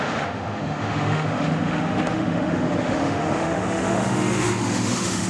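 Vintage caged sprint car engines running hard as several cars lap the oval, a steady loud drone whose pitch shifts slightly as they pass.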